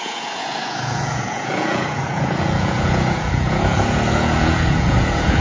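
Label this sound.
vehicle engine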